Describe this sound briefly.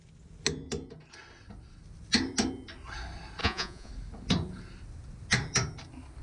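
Socket wrench working a hitch mounting bolt under a pickup truck.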